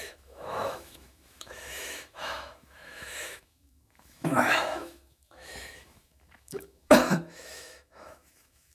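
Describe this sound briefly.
A man breathing out hard in repeated noisy puffs and sniffling.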